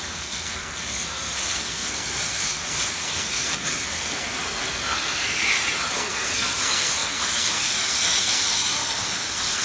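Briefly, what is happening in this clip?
Hard, narrow water jet from a garden-hose nozzle hissing as it blasts caked grass off the underside of a lawnmower deck, with spray and splashing off the deck and blade.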